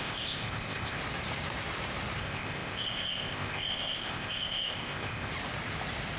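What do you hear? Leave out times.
Songbird singing about five short phrases of quickly repeated high notes, with pauses between them; the uploader takes the singer for a nightingale.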